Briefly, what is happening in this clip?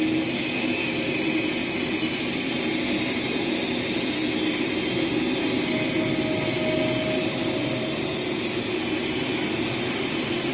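Vertical turret lathe running steadily while turning the bore of a large bronze sleeve, giving a constant mechanical drone.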